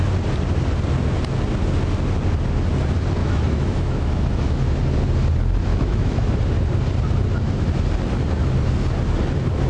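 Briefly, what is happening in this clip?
Wind buffeting the microphone over the steady low rumble of a boat's engine and rushing water.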